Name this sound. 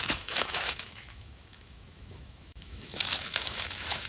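dry leaves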